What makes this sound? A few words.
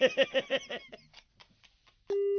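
busy tone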